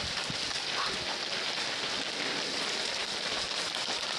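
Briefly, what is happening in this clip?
Footsteps of a stream of marathon runners on stone paving: many overlapping footfalls making a dense run of short slaps and clicks.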